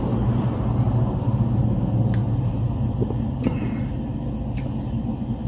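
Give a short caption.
Steady low hum of an idling vehicle, heard from inside its cabin.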